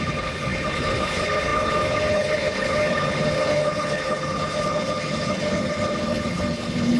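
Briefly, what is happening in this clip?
DB class 182 Taurus electric locomotive hauling double-deck regional coaches approaches and passes, its steady whine of several tones growing louder as it nears.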